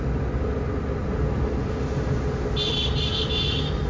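Engine and road noise heard inside a moving car's cabin, steady throughout. From about three seconds in, a high-pitched horn toots in quick pulses for about a second.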